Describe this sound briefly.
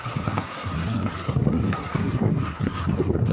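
Deep-well irrigation water gushing steadily from a pipe into a concrete basin, with gusty wind buffeting the microphone and a faint steady high tone above it.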